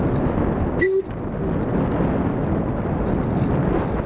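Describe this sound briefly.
Loud, steady wind rush of airflow over the microphone of a camera mounted on a flying radio-controlled model aircraft.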